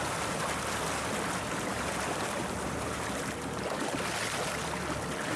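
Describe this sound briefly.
Sea water rushing and churning against the side of a boat, with wind buffeting the microphone.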